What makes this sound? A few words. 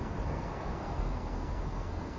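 traffic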